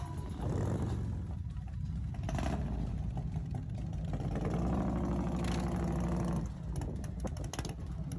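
Loud engines of heavy touring motorcycles riding past, revving up and pulling away with the pitch rising through the middle. A run of sharp clattering clicks comes near the end.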